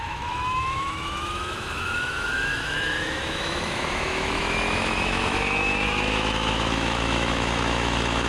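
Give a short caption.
T-Rex 700 RC helicopter in a Bell Jet Ranger scale body spooling up on the ground.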